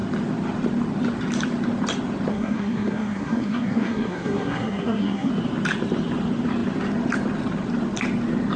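A person chewing a mouthful of crispy fried-chicken burger, with scattered short crisp clicks from the mouth, over a steady low hum.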